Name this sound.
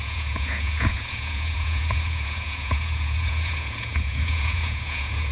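boat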